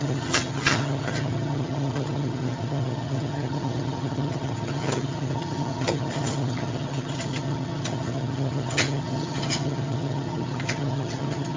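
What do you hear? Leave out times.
A steady low machine hum, with scattered short clicks and crinkles as a plastic package of jalapeños is opened and a jalapeño is sliced with a small knife.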